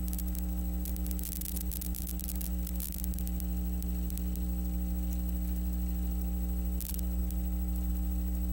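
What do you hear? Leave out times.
Steady electrical mains hum with crackles of static that come and go, on a soundtrack that carries no sound of its own.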